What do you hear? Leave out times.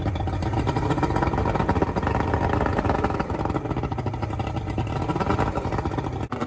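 1989 Mercury Black Max 135 two-stroke V6 outboard idling right after a cold start, run on a flushing hose out of the water.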